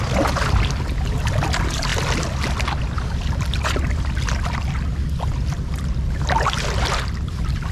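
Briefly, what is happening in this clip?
Double-bladed kayak paddle dipping into the sea stroke after stroke, water splashing and dripping off the blades, over a steady low rumble of wind on the microphone. A few sharper splashes or knocks stand out along the way.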